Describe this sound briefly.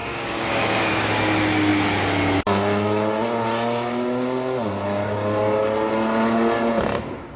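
BMW M3 CS's twin-turbo inline-six through a de-catted Armytrix valved exhaust, climbing steadily in pitch through a long full-throttle dyno pull.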